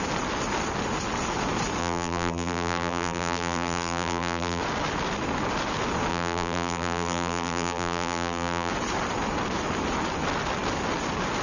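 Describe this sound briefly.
Steady running noise of an S14 diesel multiple unit at speed, heard from outside a carriage window: wheels on the rails and the rush of air past the train, with wind buffeting the microphone.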